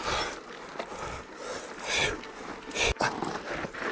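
Hard, rhythmic breathing of a rider hand-cycling up a steep climb, a breath roughly every half to three-quarters of a second, with a sharp knock about three seconds in.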